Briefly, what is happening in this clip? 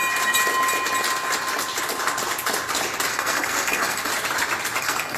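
Wall-mounted end-of-treatment bell rung a few times, signalling that a patient has completed cancer treatment.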